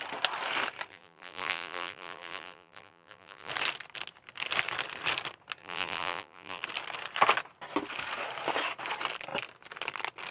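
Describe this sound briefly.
Clear plastic bags crinkling and rustling in irregular bursts as plastic model-kit parts (sprues and a display stand) are handled and lifted out of a cardboard box, with cardboard shifting and a few sharp clicks and knocks.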